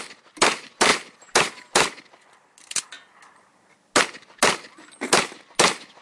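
Competition pistol firing six fast, evenly spaced shots about half a second apart, one per target. After a pause of about two seconds for the stage's mandatory reload, four more shots follow at a similar pace, fired strong hand only.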